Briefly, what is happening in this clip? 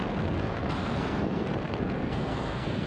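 Loud, steady wind noise buffeting a camera microphone, typical of skydiving freefall.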